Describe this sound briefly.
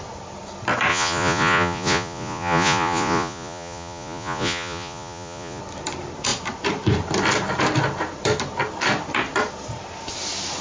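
Plastic K'nex rods and connectors clicking and snapping together as they are fitted by hand.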